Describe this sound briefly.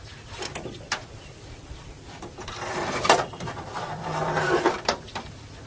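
Trotline being pulled in hand over hand over the side of a small boat.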